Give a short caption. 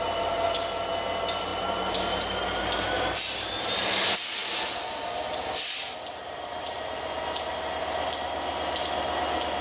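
Class 67 diesel locomotive running slowly through the station hauling coaches.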